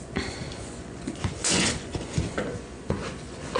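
Food-preparation clatter: a knife cutting zucchini on a cutting board and a spoon working seasoning into a plastic mixing bowl, making scattered light clicks and knocks, with one louder, brief scrape about one and a half seconds in.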